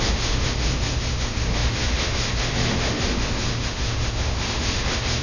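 A gua sha scraping tool rubs over the skin of the upper neck in quick, repeated strokes.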